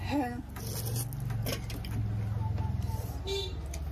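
A strong low rumble like a running motor vehicle, swelling about a second in, with a short hummed voice sound at the start.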